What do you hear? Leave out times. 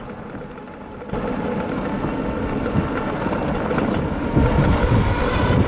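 Electric off-road motorbikes riding a dirt track: a steady electric-motor whine over tyre and wind noise.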